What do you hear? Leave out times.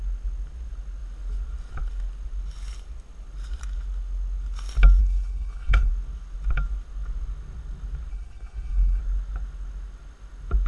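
Wind rumble and road noise from a moving pickup truck, heard through a camera mounted on its front bumper, with several sharp knocks.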